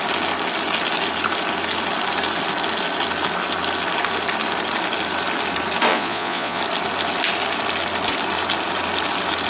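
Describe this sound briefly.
Pot of beef pochero simmering on the stove, its broth bubbling with a steady water-like sound.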